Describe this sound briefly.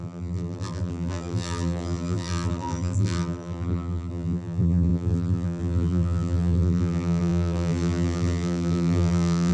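Street traffic and wind noise heard from a moving bicycle's handlebar camera.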